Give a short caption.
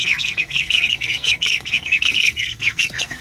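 Indian Runner ducklings peeping in a steady stream of rapid, high calls.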